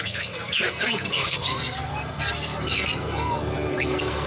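Long-tailed macaques squealing and chirping as they are fed: many short, high calls that arch up and down in pitch and overlap, busiest in the first second or so.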